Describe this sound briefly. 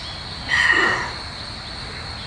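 Outdoor forest ambience: a steady high insect drone with a few short, faint bird chirps over a low background rumble.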